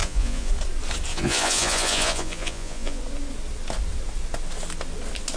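Plastic courier bag crinkling and crackling as it is handled and worked open by hand, with a louder stretch of crackling about a second in.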